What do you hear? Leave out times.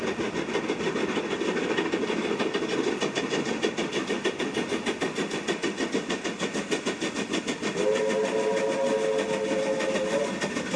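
Two S160 2-8-0 steam locomotives working hard up a steep bank, their exhaust beats coming fast and overlapping in a steady chuffing.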